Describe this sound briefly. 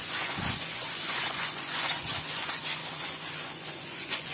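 Hands in disposable plastic gloves kneading a wet minced chicken kofta mixture in a glass bowl: irregular squelching and rubbing strokes.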